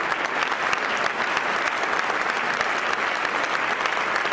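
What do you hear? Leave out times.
Audience applauding steadily.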